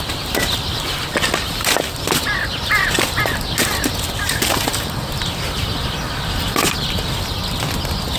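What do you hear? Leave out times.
Split firewood logs set onto a campfire by hand, wood clacking on wood in sharp knocks.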